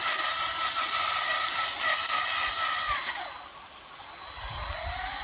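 Electric motors of a homemade robotic lawn mower whining as it drives over grass: a steady whine that stops about halfway through, then a whine that rises and falls in pitch as the robot changes speed and turns. A brief low rumble comes about four and a half seconds in.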